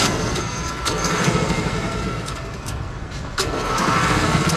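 Brunswick bowling pinsetter running through its cycle after a partial rebuild: a steady machinery hum with sharp metal clanks, the loudest a little past three and a half seconds in.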